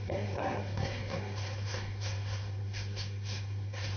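Hands handling a small metal tart tin and pastry on a wooden worktable: a sharp knock about half a second in, then a run of faint ticks and rustles, over a steady low hum.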